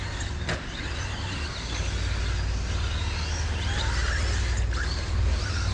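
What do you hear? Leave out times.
Several radio-controlled stadium trucks racing, their electric motors whining in overlapping glides that rise and fall as they speed up and slow down.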